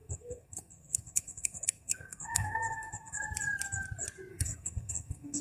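A rooster crowing faintly: one long call starting about two seconds in and falling away at its end, with light clicks alongside.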